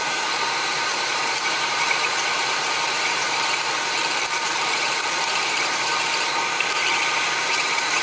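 A steady mechanical whirr, level and unchanging, heard while a wire whisk stirs thickening milk pudding in a metal saucepan.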